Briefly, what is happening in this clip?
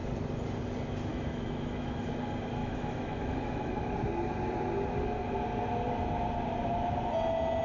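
Interior of a Kawasaki-CRRC Qingdao Sifang CT251 metro train.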